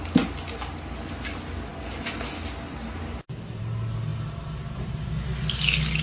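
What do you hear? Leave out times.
A few sharp thumps over a low steady hum.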